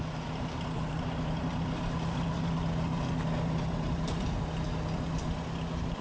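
An engine running steadily, a low even drone that breaks off briefly near the end.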